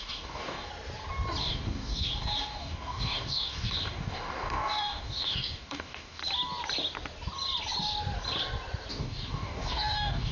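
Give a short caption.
Animal calls: many short, high chirps and squeaks repeating over a low rumble.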